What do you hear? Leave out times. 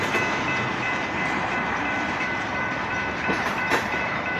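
Freight train of tank cars rolling through a grade crossing, its wheels rumbling and clacking over the rail joints.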